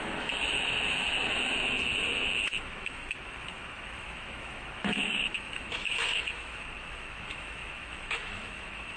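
Steel punches and dies clinking against the turret of a ZP9 rotary tablet press as they are fitted by hand: a few sharp metal clicks and knocks, the loudest about five seconds in, over a steady background hiss.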